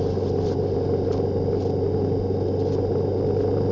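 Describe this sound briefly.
Motorcycle engine running while riding, a steady drone.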